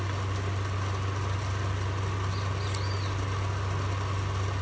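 Steady low hum over an even background hiss, with a faint high chirp and a small tick about three seconds in.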